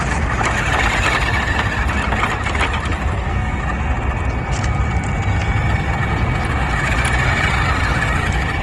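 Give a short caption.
A 1/10-scale RC mini pickup truck driving, its electric motor and gears giving a steady whine. Its tyres crackle over dry fallen leaves and dirt.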